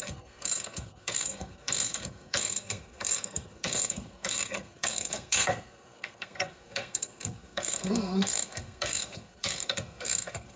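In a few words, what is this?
ratchet wrench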